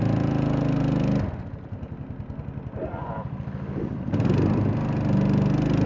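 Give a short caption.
Mud Buddy longtail mud motor running hard at high throttle, straining with the canoe stuck on a shallow mud flat.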